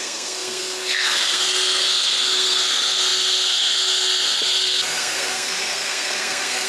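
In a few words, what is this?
drill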